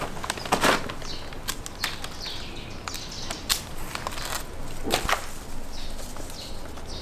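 Leafy nandina branches rustling and brushing as they are handled, with sharp clicks and snaps scattered through.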